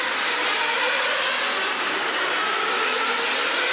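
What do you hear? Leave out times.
A pack of nitro RC sprint cars racing, their small two-stroke glow-fuel engines whining together at high revs. The pitch of the engines keeps rising and falling as the cars lift and accelerate around the oval.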